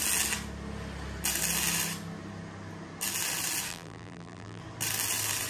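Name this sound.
MIG welder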